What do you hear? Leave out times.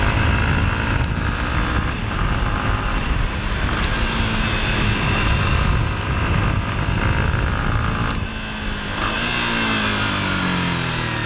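Yamaha XTZ 250 Lander's single-cylinder four-stroke engine running hard on track, its pitch rising and falling over and over as the rider accelerates, shifts and rolls off for corners.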